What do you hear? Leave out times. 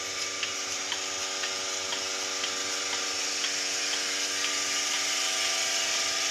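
Single-bucket milking machine running on a fixed vacuum pipeline.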